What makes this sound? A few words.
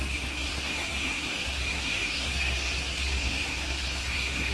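machine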